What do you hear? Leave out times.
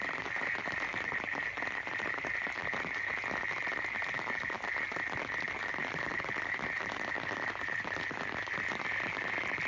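A chorus of many frogs calling together in a steady, unbroken drone, over a light crackling patter of rain.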